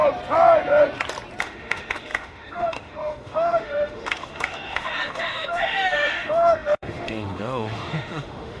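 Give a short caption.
Baseball crowd shouting and chanting in short, repeated calls that come in clusters over a bed of crowd noise, with sharp clicks mixed in.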